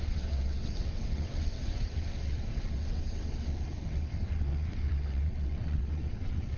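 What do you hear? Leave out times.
Wind buffeting the microphone in a steady low rumble, mixed with the running noise of a vehicle driving along a wet road.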